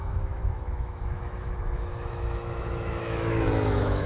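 Saito FA-125 four-stroke glow engine on a large RC P-40 Warhawk model making a low flyby. It grows louder as it approaches, and its pitch drops over the last second as it passes.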